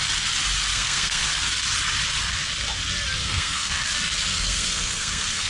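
Food sizzling as it fries in a hot pan, a steady hiss with a few faint ticks.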